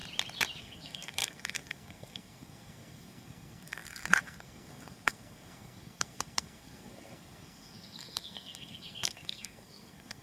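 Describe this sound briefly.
Eggshells cracking and crunching as two eggs are broken by hand into an iron frying pan: scattered sharp cracks.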